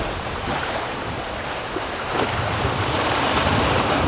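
Sea water rushing and splashing along the hull of a Leopard sailing catamaran under way, with wind noise on the microphone. The rush grows a little louder about two and a half seconds in.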